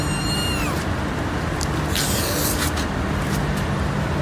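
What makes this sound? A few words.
cat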